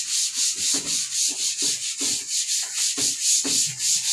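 A cloth wiping chalk off a blackboard in quick back-and-forth strokes, about four a second.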